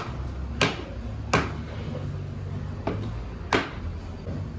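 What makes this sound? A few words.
hammer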